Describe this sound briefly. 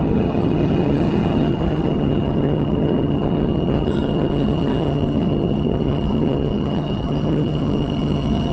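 New York City subway train running between stations, heard from inside the car: a loud, steady rumble of wheels on rail with a high-pitched wheel squeal that comes and goes.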